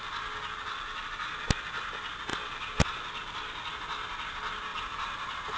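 Large-scale model train rolling along its track, heard from a small camera riding on it: a steady hiss with a few sharp clicks, the loudest about three seconds in.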